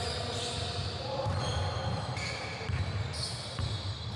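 Basketball game play on a hardwood gym court: sneakers squeaking as players run and cut, with footfalls and a few sharp knocks of the ball on the floor.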